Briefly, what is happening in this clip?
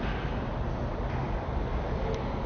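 Steady, loud rumbling ambience of a busy cattle-show hall, with a few brief clicks and knocks.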